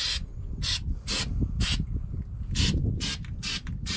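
Aerosol can of spray-on rubber coating hissing in a long spray that cuts off about half a second in, then a string of about seven short spurts.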